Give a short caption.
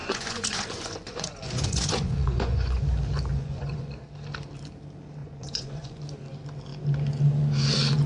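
Close-up eating of a grilled chicken drumstick: biting and chewing, with crunching and tearing of the skin and meat off the bone in irregular bursts.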